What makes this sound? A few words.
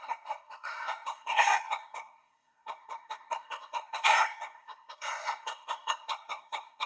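chicken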